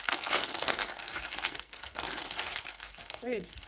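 Clear plastic film wrapping of a sticker multi-pack crinkling and rustling in irregular crackles as hands grip and pull at it to open it.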